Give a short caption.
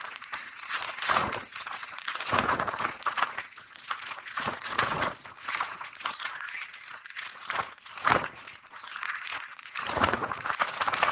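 Wind rushing and buffeting against the microphone at the open window of a moving train, in irregular crackling gusts.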